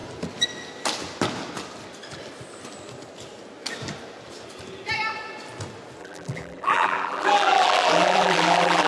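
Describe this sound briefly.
Badminton rally: sharp racket hits on the shuttlecock with shoe squeaks on the court.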